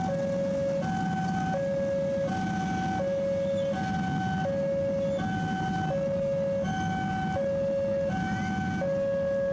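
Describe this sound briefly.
Railway level-crossing warning alarm sounding a repeating two-tone hi-lo signal.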